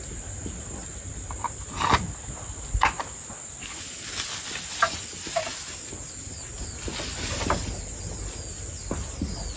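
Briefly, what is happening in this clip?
A steady, high drone of insects runs under a string of sharp knocks.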